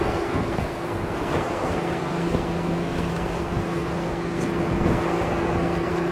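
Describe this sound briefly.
Wind noise on the microphone over the wash of the sea, with a steady low hum running under it.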